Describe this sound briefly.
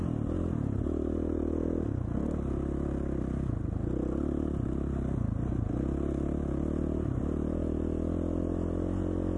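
KTM 450 dirt bike's single-cylinder four-stroke engine running under way.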